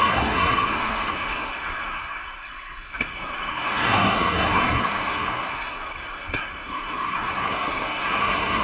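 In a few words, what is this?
waves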